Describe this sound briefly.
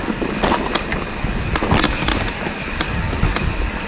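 Mountain bike rattling and knocking over a rough trail: irregular clicks and clunks.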